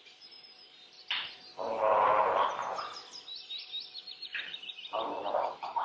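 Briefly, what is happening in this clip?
African grey parrot making harsh, gargling vocalizations.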